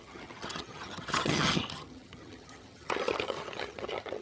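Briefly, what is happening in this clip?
Handling noise from small plastic toy figures and accessories being picked up and set down on a wooden floor.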